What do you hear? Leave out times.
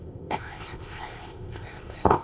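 Metal spoon scraping and stirring in a ceramic bowl as flour is mixed into a liquid batter.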